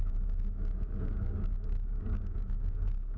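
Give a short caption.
Open-top off-road vehicle driving steadily along a rough dirt trail: a continuous low engine and tyre rumble with small rattles and clicks, heard from a camera mounted on the outside of the vehicle.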